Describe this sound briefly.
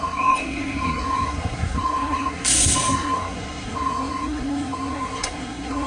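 Concrete mixer truck reversing up to a concrete pump.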